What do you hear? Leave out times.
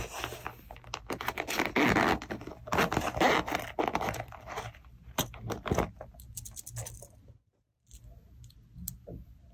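Close-up handling of zippered faux-leather coin purses: a zipper pulled open and the purse rustling, in two loud bouts of scraping. Between them is a quieter stretch of faint ticks and light pattering as small plastic charms are tipped into a glass dish.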